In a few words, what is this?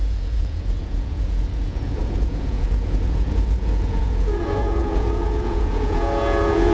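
freight train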